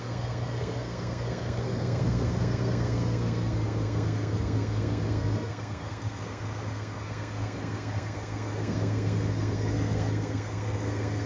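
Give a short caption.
An engine running steadily throughout, its low hum swelling and easing a little in loudness.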